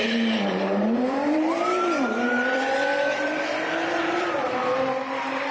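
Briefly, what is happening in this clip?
Sport motorcycle's engine revved up sharply and held at high revs, its pitch climbing and dipping in several steps.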